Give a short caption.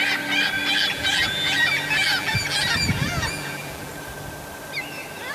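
A flock of birds calling.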